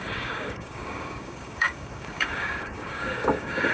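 A quiet pause with soft breaths and two short, sharp clicks a little over half a second apart near the middle.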